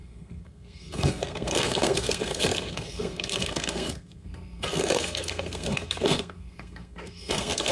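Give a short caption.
A plastic bag of Sour Patch Kids candy crinkling as a hand digs pieces out of it, in three spells of rustling.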